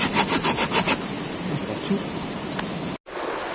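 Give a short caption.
Hand pruning saw cutting down into an upright wooden log, in quick rhythmic back-and-forth strokes.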